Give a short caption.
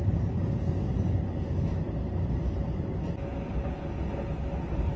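Inside a Hisatsu Orange Railway train running at speed.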